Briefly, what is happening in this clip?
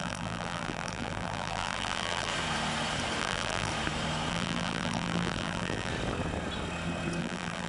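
Motorcycle engine running while riding, its pitch shifting up and down with engine speed, under steady wind noise on the phone's microphone.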